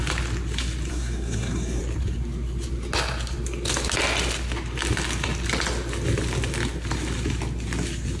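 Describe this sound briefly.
Hands crushing and crumbling soft, freshly pasted (reformed) chalk blocks into loose chalk powder: irregular crisp crunches and soft powdery crumbling.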